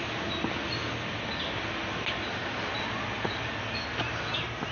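Open-air ambience: a steady low rumble of noise, with faint short bird chirps and a few sharp clicks, the loudest of them a little over two seconds in.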